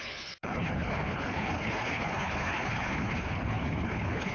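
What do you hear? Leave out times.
Steady rushing rumble of a building collapsing in a demolition, mixed with wind buffeting the phone microphone.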